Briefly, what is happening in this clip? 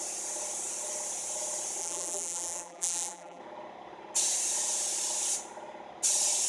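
Paint spray gun spraying clear coat: a loud airy hiss in long passes, cut off for short pauses several times as the trigger is released, over a steady hum.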